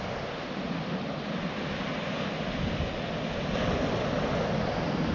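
Surf breaking and washing up a pebble shore in a steady rush, with wind blowing on the microphone.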